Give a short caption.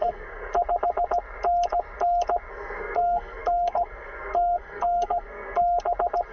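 Morse code (CW) from a Penntek TR45L HF transceiver: a single tone keyed in dots and dashes over band hiss.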